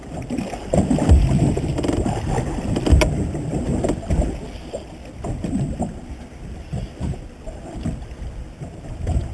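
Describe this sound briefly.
Water slapping against the hull of a small boat rocking at sea, an irregular low rumble with scattered knocks and bumps.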